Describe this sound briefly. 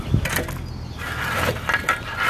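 Lumps of charcoal clattering and clinking onto a metal tray as a shovel piles hot coals on top of a grill, in several separate bursts; the coals heat the pide from above in place of an oven.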